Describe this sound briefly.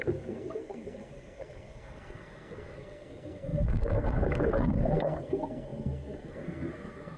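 Scuba diver breathing through a regulator underwater.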